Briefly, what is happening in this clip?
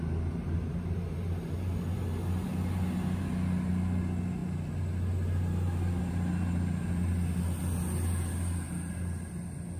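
Diesel High Speed Train (HST) running slowly past the platform.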